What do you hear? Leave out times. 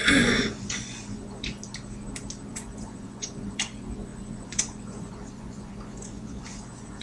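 Scattered soft clicks, taps and fabric rustles from hands and a sweatshirt as a person signs.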